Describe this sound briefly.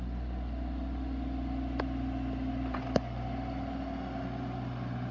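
Bobcat E32 compact excavator's diesel engine running steadily as the boom, arm and bucket are worked hydraulically.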